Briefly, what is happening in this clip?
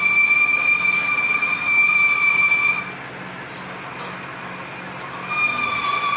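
Metal lathe cutting a large steel disc, the cutting tool giving a loud, steady high-pitched metal-on-metal screech over the running machine.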